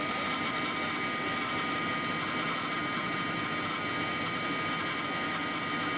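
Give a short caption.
Helicopter in flight heard from inside the cabin: the turbine engine and rotors running steadily, with a constant whine of several high tones over a loud rushing noise.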